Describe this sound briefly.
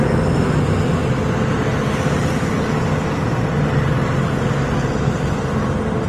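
Steady, traffic-like mechanical rumble with a constant hum.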